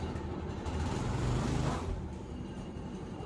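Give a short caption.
Harbor Freight Predator 212 single-cylinder overhead-valve engine on a minibike, running on its first start after being fitted, its first heat cycle.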